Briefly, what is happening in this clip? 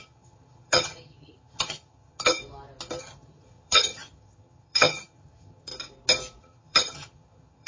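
Metal spoon and fork tossing a chopped radish salad in a glass bowl.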